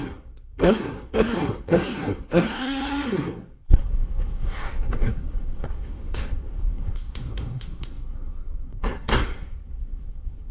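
Ariete Blendy Metal blender pulsed five times to mix crepe batter: four short bursts and a longer fifth, the motor whirring up and spinning down in pitch each time. After that come scattered clicks and knocks.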